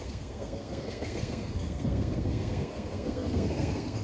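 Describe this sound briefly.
Double-stack intermodal well cars of a freight train rolling past, a steady rumble of steel wheels on rail with repeated clicks as the wheels cross rail joints.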